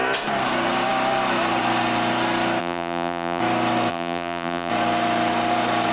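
Portable fire pump's engine running at a steady high speed while it pumps water through the hoses. There is a brief dip about half a second in, then it holds one even note.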